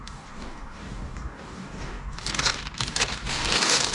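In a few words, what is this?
plastic bag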